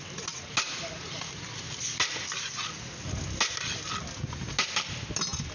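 Metal serving spoon clinking against a large aluminium cooking pot and its metal lid as rice is scooped out, about six sharp clinks spread irregularly over steady background noise.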